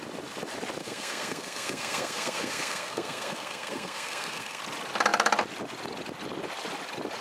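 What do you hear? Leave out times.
Wind buffeting the microphone over choppy sea water.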